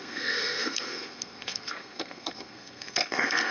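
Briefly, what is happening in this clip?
Plastic parts of a Transformers Siege Springer action figure clicking as they are handled and pushed into their tabs and slots during transformation: scattered small clicks.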